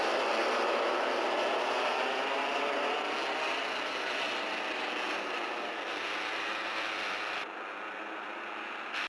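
A pack of Parilla two-stroke racing kart engines buzzing together as the field rolls round to the start, a dense rasping drone of many engines at slightly different pitches. Near the end the sound turns duller and drops out for a moment.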